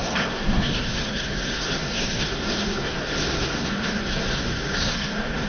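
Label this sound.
shower water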